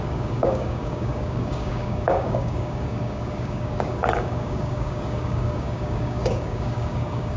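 Empty glass pint canning jars and a metal jar lifter set down on a wooden cutting board: a few hard knocks and clinks about two seconds apart, the loudest near the middle and a faint one near the end, over a low steady hum.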